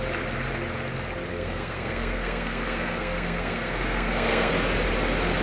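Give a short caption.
Ambient meditation sound piece.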